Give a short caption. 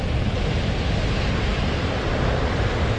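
Strong storm wind buffeting the microphone over Baltic Sea surf breaking on the shore, a steady roar of noise.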